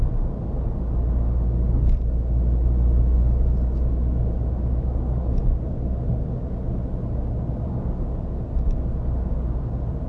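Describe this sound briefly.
Ford Fiesta ST driving along the road.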